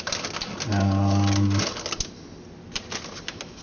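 Plastic model-kit parts and their clear plastic bags rattling, clicking and crinkling as a hand rummages through the cardboard kit box.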